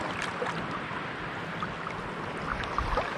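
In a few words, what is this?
water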